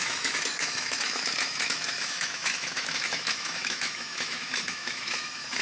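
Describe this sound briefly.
Lego electric motor driving the plastic gears and moving mechanisms of a rolling parade of Lego cars.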